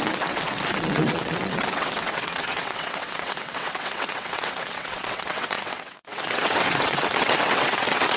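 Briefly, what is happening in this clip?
Heavy rain pouring steadily onto a flooded street, a dense hiss of drops splashing on water and pavement.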